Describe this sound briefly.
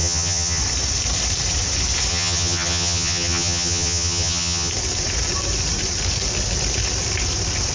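Steady hiss and splatter of a hose jet spraying water onto an elephant's head and trunk.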